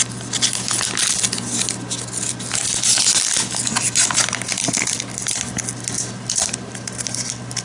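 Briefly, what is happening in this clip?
Foil wrapper of a Pokémon TCG Hidden Fates booster pack being torn open and crinkled by hand.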